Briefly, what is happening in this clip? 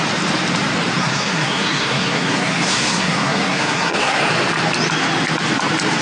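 Steady outdoor background hiss.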